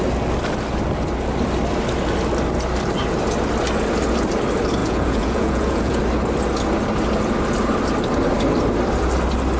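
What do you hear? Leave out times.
Fishing boat's engine running steadily, with water splashing and rushing around the hull.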